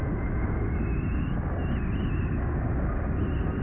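Wind buffeting the rider's microphone while riding an e-bike: a loud, steady low rumble.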